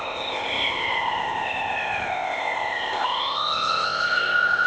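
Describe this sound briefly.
Wailing siren of an RC model emergency vehicle.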